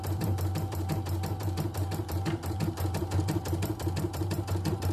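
CNY portable embroidery machine test-stitching a logo: a rapid, even rattle of needle strokes, about ten a second, over the steady hum of its motor.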